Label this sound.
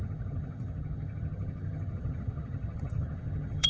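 bell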